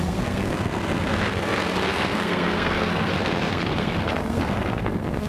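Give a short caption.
Multirotor drone's motors and propellers buzzing steadily, with wind rushing over the microphone.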